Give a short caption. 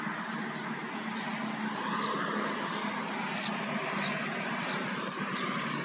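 Wind and rolling noise from riding a bicycle on a paved path.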